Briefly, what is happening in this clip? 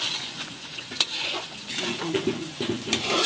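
Mutton sizzling in oil in a large metal kadai while a metal spatula stirs it, scraping and clinking against the pan.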